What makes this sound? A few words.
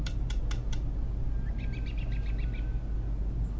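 whisk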